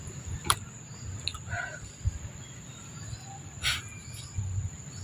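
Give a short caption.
Steady high-pitched drone of insects in the forest, with a few sharp clicks.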